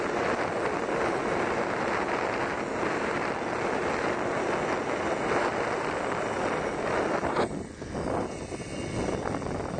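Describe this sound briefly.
Moped running along the road while riding, mixed with heavy wind noise on the phone microphone.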